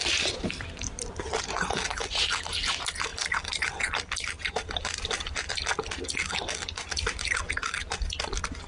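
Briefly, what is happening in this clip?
Close-miked biting, crunching and chewing of a sprinkle-coated treat on a stick, wet mouth sounds mixed with dense irregular crackle.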